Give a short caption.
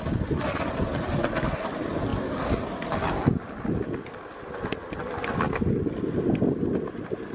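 Skateboard wheels rolling fast over rough, cracked asphalt and concrete: a continuous gritty rumble broken by a few sharp clacks.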